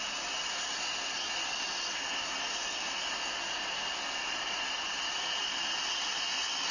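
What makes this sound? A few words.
torch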